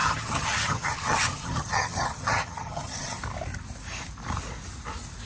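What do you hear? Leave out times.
XL bully puppies and an adult dog play-fighting, making short growling noises in irregular bursts.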